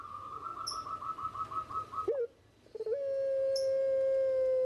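A puter pelung (Barbary dove, Streptopelia risoria) cooing: a rolling, pulsing high note of about six beats a second for some two seconds, a short break, then one long steady lower note held for almost two seconds.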